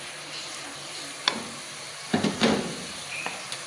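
Chilli paste sizzling as it fries in hot oil while a wooden spatula stirs in sugar, salt and stock powder. Sharp scrapes and knocks of the spatula against the pan come once about a third of the way in and in a louder cluster just past halfway.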